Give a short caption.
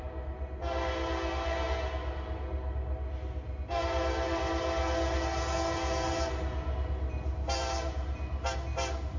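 Freight diesel locomotives' air horn sounding a series of long blasts and several short ones for a grade crossing as the train approaches.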